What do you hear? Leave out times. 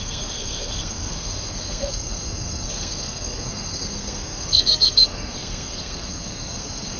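A steady high-pitched chorus of insects such as crickets.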